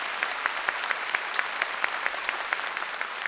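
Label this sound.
applause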